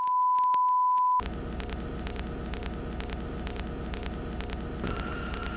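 A steady pure test tone for about a second and a half, cutting off abruptly into a steady low hum with faint crackling clicks. A faint higher whistle joins near the end.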